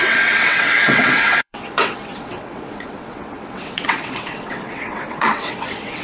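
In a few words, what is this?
handling noise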